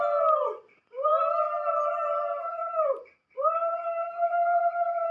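Conch shell (shankha) blown in long, steady blasts. The first is already sounding at the start and ends about a second in, then two more follow. Each one sags in pitch as it ends.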